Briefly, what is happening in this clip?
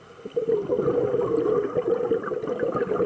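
Scuba diver's exhaled breath bubbling out of the regulator, heard underwater through the camera housing.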